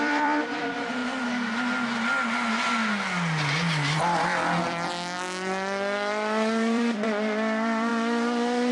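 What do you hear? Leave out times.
Honda Civic race car's 16-valve VTEC four-cylinder engine revving hard. The pitch climbs through each gear and drops sharply at the shifts and braking, several times over.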